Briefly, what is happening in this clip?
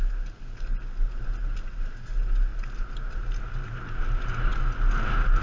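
Mountain bike descending a dirt singletrack at speed, heard from a helmet-mounted camera: wind rumble on the microphone, tyre and trail noise, and a steady high buzz underneath.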